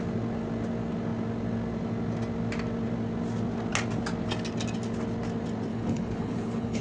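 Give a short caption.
A steady machine hum, like a fan or other room appliance running, with a few light clicks and taps scattered through, as of parts being handled.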